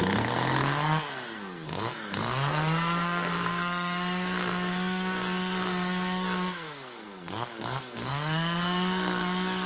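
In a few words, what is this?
chainsaw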